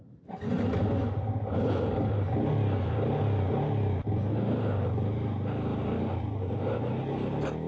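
Yamaha MT-15's 155 cc single-cylinder engine comes in suddenly about half a second in and runs under way, its note wavering with the throttle. Near the end it climbs in pitch as it revs up.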